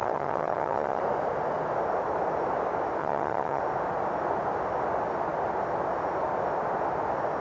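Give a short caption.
Steady outdoor background rumble, an even noise that holds at the same level with no distinct events.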